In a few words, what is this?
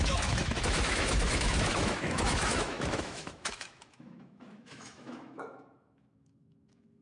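gunfire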